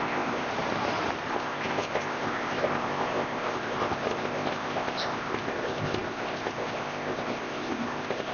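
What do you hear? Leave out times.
Steady rain falling on shallow floodwater and wet grass, an even hiss throughout.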